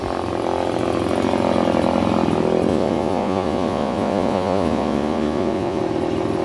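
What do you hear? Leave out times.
Two-stroke Stihl chainsaw with a carving bar, revving up and down in repeated bursts and running in longer steady stretches while cutting into the wooden figure.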